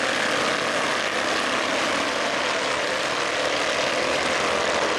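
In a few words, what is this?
race cars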